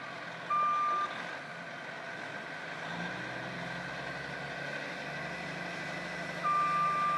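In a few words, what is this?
dump truck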